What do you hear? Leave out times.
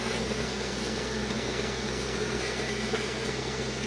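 TYM T474 compact tractor's diesel engine running steadily under load while it drags a land plane through loose dirt, with the scrape of soil under the blades.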